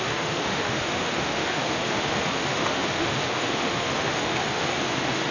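Shallow, clear stream flowing steadily over sand and stones, a constant water noise.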